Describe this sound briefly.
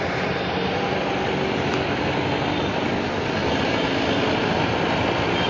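Honda Activa scooter's single-cylinder four-stroke engine running steadily, held at about 2000 rpm to check the battery charging voltage.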